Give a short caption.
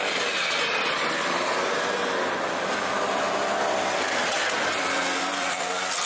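Several small two-stroke moped engines running as the mopeds ride past one after another, their pitch rising and falling.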